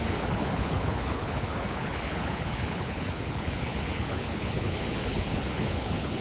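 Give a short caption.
Ocean surf washing onto a beach: a continuous rush of breaking waves that slowly swells and eases, with some wind noise on the microphone.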